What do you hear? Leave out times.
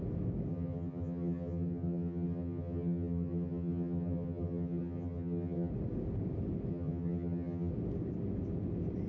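Airbus A320 cabin noise heard from a window seat over the wing: the steady rumble of the jet engines and rushing air, with a low steady drone running under it.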